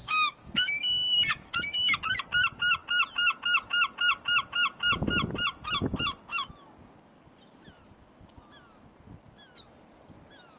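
A gull calling a long run of loud, repeated yelping notes, about three a second, which stops about six and a half seconds in. After that come only faint, short, high chirps.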